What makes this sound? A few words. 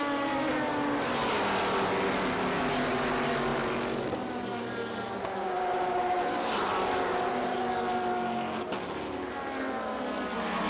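race car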